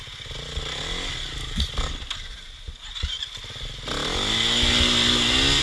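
Dirt bike engine working through a shallow creek crossing, with water splashing at the front wheel. The revs rise about four seconds in and hold high as the bike pushes up the climb out of the water.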